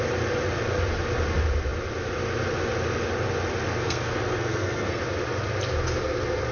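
Bridgeport milling machine running a fly cutter fitted with a smaller tool bar as it takes a facing cut across a metal block, with a steady rumble and a steady ringing tone. The cut chatters badly with this bar.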